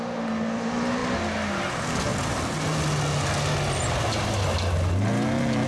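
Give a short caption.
Volkswagen Beetle rally car's air-cooled flat-four engine running hard on a gravel stage.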